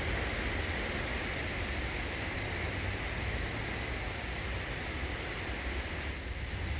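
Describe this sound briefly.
Steady noise of heavy road traffic: a continuous low rumble with a hiss above it.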